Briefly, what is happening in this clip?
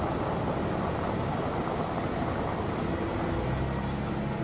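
Truck-mounted slurry seal machine running loud and steady: engine and mixing machinery.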